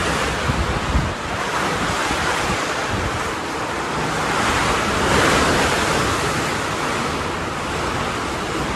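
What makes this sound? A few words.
noise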